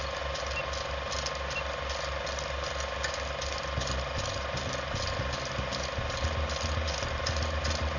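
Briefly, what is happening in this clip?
Film projector running.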